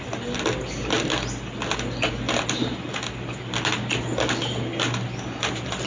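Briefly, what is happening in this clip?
Close-miked chewing of raw, uncooked rice: many irregular sharp crunches as the dry grains break between the teeth.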